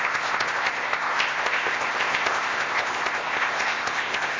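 Audience applauding steadily: many hands clapping at once in a large hall.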